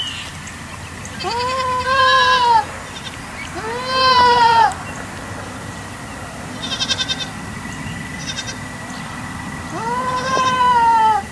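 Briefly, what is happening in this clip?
Goats bleating on and off, about half a dozen short wavering calls spread through, fairly quiet overall.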